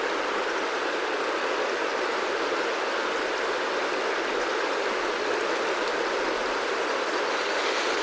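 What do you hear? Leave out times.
A wide river flowing: a steady, even rush of moving water with no breaks.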